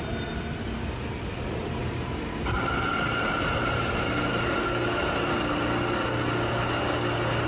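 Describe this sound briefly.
New York City subway train moving along an underground platform.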